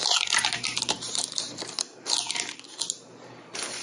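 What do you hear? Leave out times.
Plastic snack packets rustling and crinkling as they are handled and set into a plastic bin, with light taps, in short scattered bursts.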